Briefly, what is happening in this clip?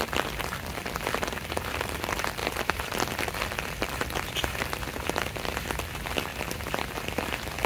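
Steady rain: an even hiss with many sharp, separate drop hits throughout.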